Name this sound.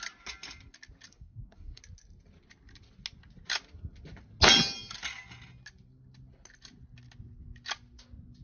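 shotgun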